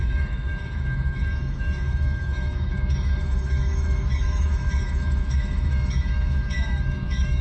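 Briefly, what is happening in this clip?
Canadian National freight train led by diesel locomotive CN 2669 approaching.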